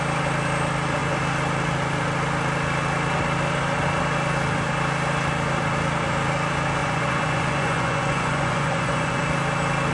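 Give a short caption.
The onboard engine of an Aust-Mech ADOG drive-over grain pit running steadily at constant speed, driving the hydraulics while the drive-over ramps fold down.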